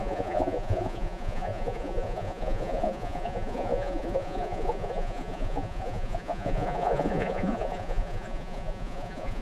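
Underwater water noise picked up by a GoPro inside its waterproof housing: a muffled, uneven gurgling with a few faint clicks.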